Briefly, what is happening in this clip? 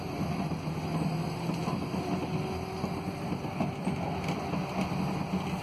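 Interior noise of a Scania K280UB city bus under way: its five-cylinder DC09 diesel with the ZF Ecolife automatic gives a steady low hum.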